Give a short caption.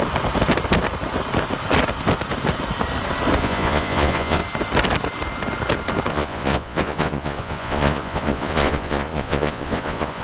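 Wind rushing and buffeting over the microphone while riding a Kawasaki Versys 1000 at motorway speed in sixth gear, with its inline-four engine and the tyres running under the wind.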